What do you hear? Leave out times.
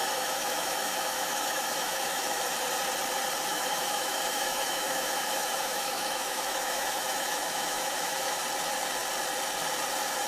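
Handheld gas blowtorch burning with a steady hiss, its flame heating a dish of brass chips to temper a steel clock click spring.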